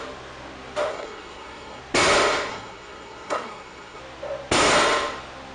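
Loaded barbell with iron plates coming down on a plywood platform during dead-stop deadlift reps: two loud bangs about two and a half seconds apart, each ringing away, with a lighter clank about a second before each.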